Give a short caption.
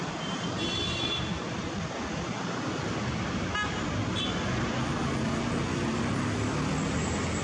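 Steady, loud engine and traffic noise with several short vehicle-horn toots.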